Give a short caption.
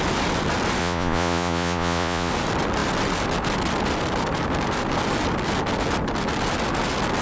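Loud, steady wind rush on the microphone from the open window of a moving bus, over the bus's road noise.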